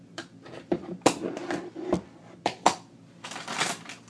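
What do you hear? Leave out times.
Crafting handling sounds: a clear acrylic stamp block pressed, lifted off card stock and set down on a cutting mat, giving a run of sharp clicks and knocks.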